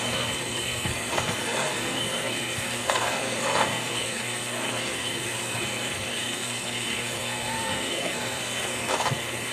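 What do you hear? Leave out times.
Electric hand mixer running steadily, its beaters whirring through a liquid egg-and-milk custard mixture in a stainless steel pot.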